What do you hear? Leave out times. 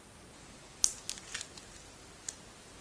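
Plastic comic bag crinkling in faint, short crisp ticks as a bagged and boarded comic is handled and turned over: a few scattered ticks.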